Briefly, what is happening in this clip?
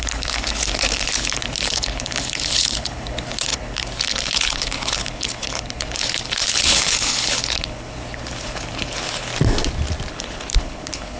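Hands tearing apart a breadcrumb-coated fried curry bun on its plastic wrapper: irregular crinkling of the wrapper and crackling of the crisp crumb crust and bread.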